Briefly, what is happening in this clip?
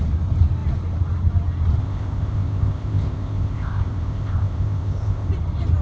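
Cab interior of a 2006 IC CE300 school bus under way: its International DT466E diesel engine runs with a steady low drone over road noise.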